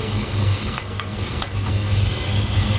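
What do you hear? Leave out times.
Freshly added ground tomato, green chilli and ginger paste sizzling in hot oil over browned onions in a metal kadhai, a steady hiss with a steady low hum underneath.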